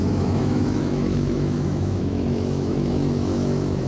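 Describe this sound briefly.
A pack of quarter midget race cars with single-cylinder Briggs & Stratton Animal engines racing on a dirt oval. The engines run steadily and overlap, their pitch rising and falling a little as the cars go through the turns.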